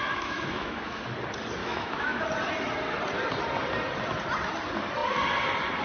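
Children's voices calling and chattering at a distance, in short scattered bursts over a steady background hiss.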